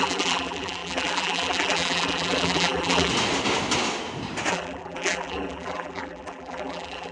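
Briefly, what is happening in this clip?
Car-carrier freight train rolling past: a steady, loud rolling noise of steel wheels on rail, with sharp clacks at irregular intervals as the wheels cross rail joints.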